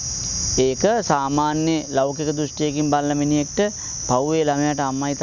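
A steady, high-pitched insect chorus, one continuous shrill drone that does not let up, beneath a man's speaking voice.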